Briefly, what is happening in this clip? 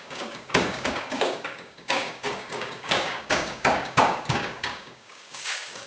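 Glass and rubber seal of a VW Bay window campervan's rear side window being pressed and worked into the body opening by hand.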